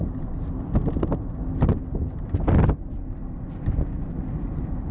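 Car engine and road noise heard from inside a moving car: a steady low rumble with several short thumps, the loudest about three seconds in.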